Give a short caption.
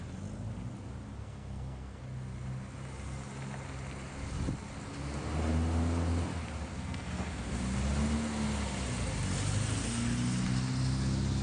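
1966 Triumph Spitfire Mk2's four-cylinder engine pulling the car through the gears.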